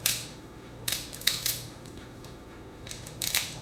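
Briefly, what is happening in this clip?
Shells of boiled crawfish cracking and crackling as they are peeled by hand: a run of short, sharp cracks, about a dozen, spread irregularly throughout.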